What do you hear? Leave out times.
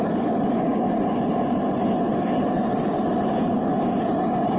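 Waste-oil and propane burner firing a homemade melting furnace: a loud, steady rushing drone.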